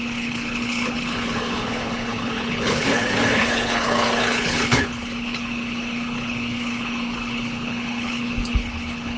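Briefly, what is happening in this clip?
Old drilling machine running with a steady hum while drilling and counterboring rivet holes in a clutch lining.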